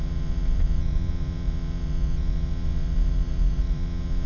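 Steady electrical mains hum, a constant low buzz with a stack of overtones, as loud as the narration around it.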